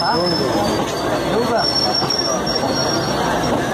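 Blue Indian Railways passenger coaches of a crossing train rolling past close alongside: a steady rolling rumble, with thin high wheel squeals setting in about one and a half seconds in.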